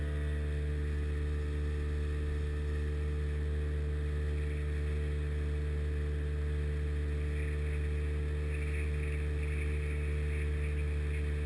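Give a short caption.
Sea Ray Sea Rayder jet boat's two-stroke engine running under way at a steady, unchanging speed, a constant low drone.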